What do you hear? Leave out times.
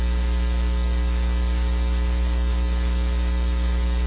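Steady electrical mains hum with its overtones and a faint hiss, unchanging throughout.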